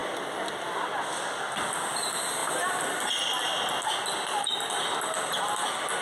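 Table tennis ball being struck back and forth in a rally: a string of short sharp clicks of ball on bat and table, starting about two seconds in, over a steady murmur of voices in a large hall.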